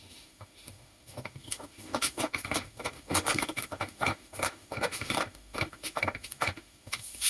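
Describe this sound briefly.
Irregular clicks, taps and light rattles of small hard parts being handled.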